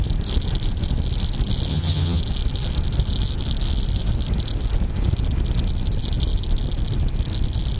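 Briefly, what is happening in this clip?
Maxi-scooter riding along a road, heard through a camera microphone covered with tape: a steady rush of engine and wind noise with a strange clicking running all through it, caused by the tape over the microphone.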